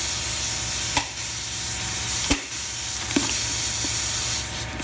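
Air hammer with a long chisel bit, running steadily as it splits an old Schedule 40 plastic pipe form set in a concrete floor. A few sharp cracks come as pieces of the pipe break.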